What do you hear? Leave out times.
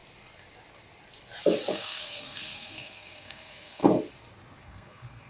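A wooden spatula stirring chopped onions and ginger-garlic paste frying in oil in a nonstick pan.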